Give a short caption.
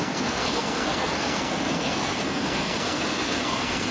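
Freight train cars rolling past close by: a loud, steady noise of steel wheels running on the rails, with frequent clickety-clack of the wheels going over the track.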